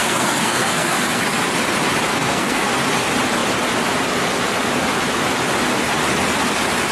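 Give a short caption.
Spring water gushing out and splashing into a small pool.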